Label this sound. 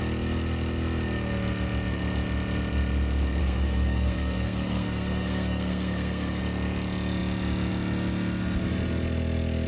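water pump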